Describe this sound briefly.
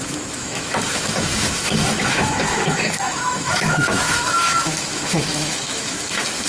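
Plastic carrier bag rustling and crinkling, heard as scattered light clicks.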